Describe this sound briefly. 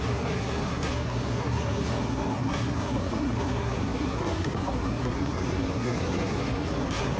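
A steady low mechanical hum and rumble that holds level throughout, with a few faint clicks over it.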